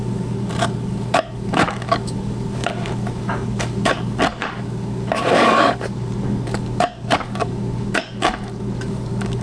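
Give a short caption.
Kitchen handling clatter: scattered clicks and knocks of utensils and a wooden pizza peel, over a steady hum of kitchen equipment.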